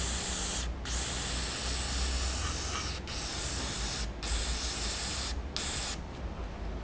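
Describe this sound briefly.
Cyclo brake cleaner aerosol sprayed through its red extension straw onto a bicycle cassette.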